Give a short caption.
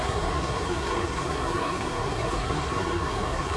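Ferrari 430 Scuderia's 4.3-litre V8 on a straight-piped exhaust, running loud and fairly steady under way.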